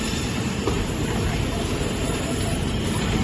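Twin-spindle vertical multi-rip saw with 300 mm circular blades running steadily as its spiked feed roller pushes a wooden block into the blades. There is a small click about half a second in.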